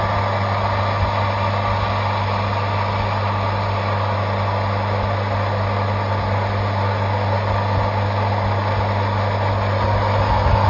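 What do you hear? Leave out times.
Metabo domestic water pumping station's electric pump running steadily: a constant motor hum with an even hiss over it.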